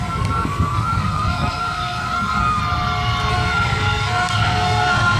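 Fire engine siren wailing with a slow glide in pitch over the steady low rumble of the truck's engine and road noise, growing louder toward the end.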